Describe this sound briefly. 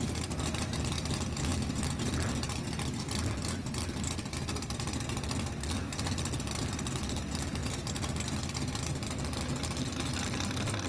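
Chevrolet Malibu drag car's race engine idling roughly and steadily at the starting line.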